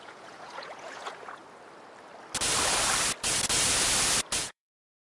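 TV static hiss, a loud even noise lasting about two seconds after a near-quiet start, broken twice by brief gaps and cutting off suddenly into silence.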